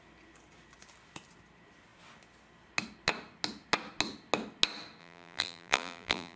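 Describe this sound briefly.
Hammer drill boring into concrete through floor tile in two runs.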